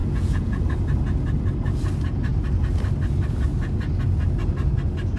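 Road noise inside a moving vehicle's cabin on a snowy road: a steady low rumble, with a quick, even pulsing of about five beats a second on top.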